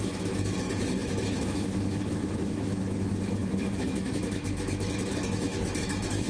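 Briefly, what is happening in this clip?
Chevrolet Chevelle SS convertible's V8 rumbling as it drives past.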